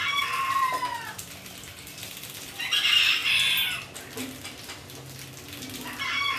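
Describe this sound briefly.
Chickens calling in the background.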